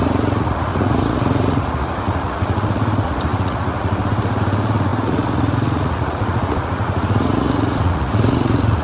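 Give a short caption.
Motorcycle engine running steadily at low revs.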